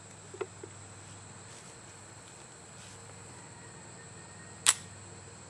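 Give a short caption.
A single shot from a Ruger Mark IV .22 LR pistol firing a subsonic round.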